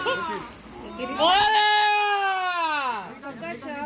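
Brief voices, then a person's single long, loud call held for about two seconds that slides down in pitch at the end.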